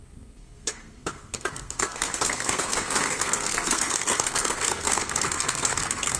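Audience applause: a few separate claps about half a second in, quickly building into steady clapping from many hands.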